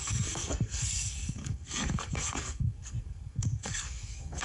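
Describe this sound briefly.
Pages of a hardcover picture book being turned by hand: paper rustling and sliding against paper.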